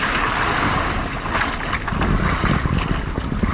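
Sea water splashing and rushing along the hull and outriggers of a small outrigger boat, a steady hiss with wind buffeting the microphone.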